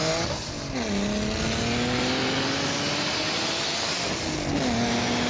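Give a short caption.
Boosted BMW engine accelerating hard at full throttle through the gears.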